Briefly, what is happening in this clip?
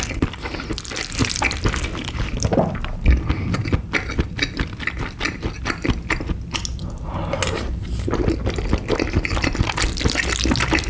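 Close-miked wet, sticky sounds of a wooden spoon stirring and scraping a moist crab-meat mixture inside a king crab shell, mixed with wet chewing and mouth sounds as spoonfuls are eaten.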